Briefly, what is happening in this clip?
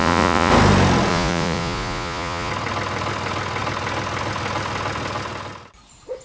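Miniature home-made tractor's motor running with a rattling knock.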